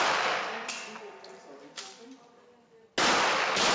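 Handgun shots echoing in an indoor range: one shot, a pause of about three seconds with two faint clinks, then two quick shots near the end.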